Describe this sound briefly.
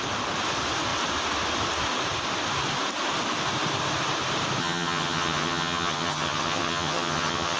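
Heavy rain pouring onto a wet, flooded road, a steady hiss.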